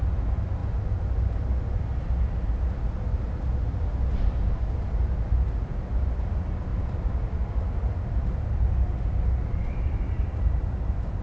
Berlin Bürknerstr., backyard window - distant Mayday demonstration drone
1st of May demonstration drone from afar
(Sony PCM D50, Primo EM172)
Berlin, Germany, 1 May 2017